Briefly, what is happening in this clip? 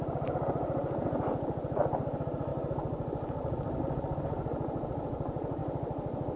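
Suzuki Gixxer SF 155's single-cylinder engine running steadily under way.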